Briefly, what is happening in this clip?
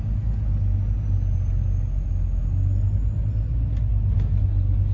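Bus engine idling with a steady low rumble, heard from inside the bus while it waits at a red light.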